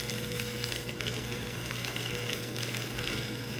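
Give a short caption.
Stick welding arc crackling steadily on steel.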